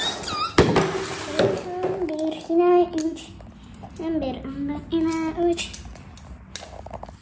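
A child's voice making wordless, squeaky pitched sounds in two stretches, while plastic LEGO train track pieces are handled, with one sharp click about half a second in.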